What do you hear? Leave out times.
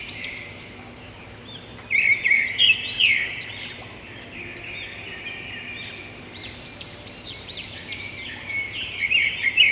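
Birds chirping.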